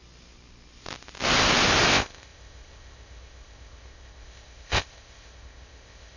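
Static hiss from an FPV video receiver's recorded audio channel, with a loud burst of static about a second in and a short crackle about four and a half seconds in.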